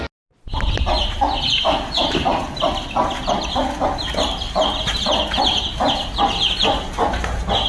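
A flock of chickens clucking and peeping over one another in quick, overlapping high calls.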